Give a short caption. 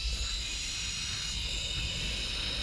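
Zip line trolley wheels running along the steel cable at speed, giving a steady high whine, with wind rushing over the microphone as a low rumble underneath.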